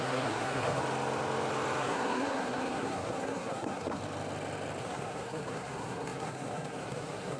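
Briggs & Stratton opposed-twin engine of a Craftsman LT1000 lawn tractor running steadily, its tone shifting about two seconds in. It runs with the choke lever held nearly all the way up, which it needs in order to run well.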